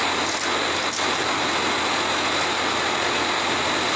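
Steady hiss of background noise with no speech, with a few faint clicks in the first second or so.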